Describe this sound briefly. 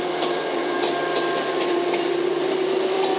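KuMoYa 145 series electric railcars passing close by.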